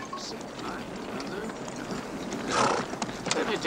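Hoofbeats of riders' horses approaching, faint, with a few sharp clops in the last second.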